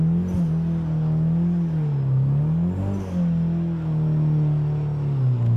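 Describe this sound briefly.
Nissan 240SX's turbocharged SR20DET four-cylinder held at high revs during a burnout, rear tyres spinning.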